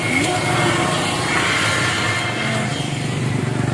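A small motorcycle passing on the road, its engine running steadily.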